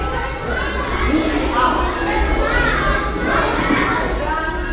refrath, mohnweg, waldorf schule, vor schulbeginn
soundmap: refrath/ nrw
schuleingang, morgens, schritte, stimmen, em sirenen, ball hüpfer, schlüsseklingeln, die schulklingel
project: social ambiences/ listen to the people - in & outdoor nearfield recordings